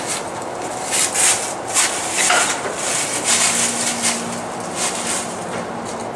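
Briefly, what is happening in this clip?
Light footsteps and a few small clicks and knocks.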